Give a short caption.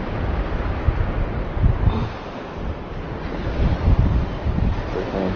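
Wind buffeting the camera microphone in irregular low gusts over a steady hiss of surf.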